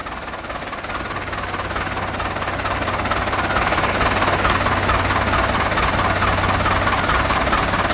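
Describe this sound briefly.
Diesel engine of a light truck loaded with oil-palm fruit bunches, working hard to pull through mud.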